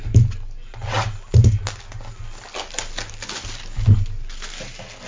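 Plastic shrink wrap crinkling and tearing as it is stripped off a sealed cardboard trading-card hobby box, in crackly patches. Three dull thumps come as the boxes are knocked and set down on the table.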